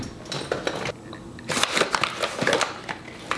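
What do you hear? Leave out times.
Makeup products and containers being rummaged through: irregular clicks, knocks and rustling.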